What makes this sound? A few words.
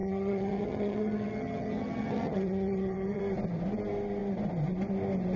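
rally car engine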